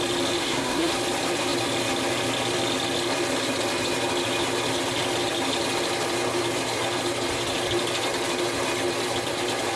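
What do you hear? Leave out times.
Red Lion cement mixer running, its turning drum rattling with soil mix and tumbling rocks as the load pours out.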